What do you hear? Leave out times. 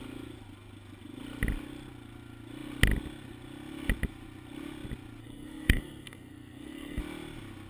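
2013 Yamaha XT250's single-cylinder four-stroke engine running, heard from a camera on the bike.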